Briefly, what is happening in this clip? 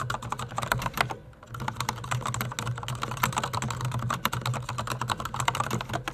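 Typing on a Corsair K60 RGB PRO SE mechanical keyboard with Cherry Viola linear switches and PBT keycaps.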